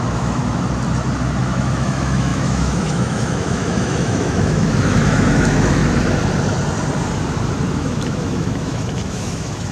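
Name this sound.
ambient noise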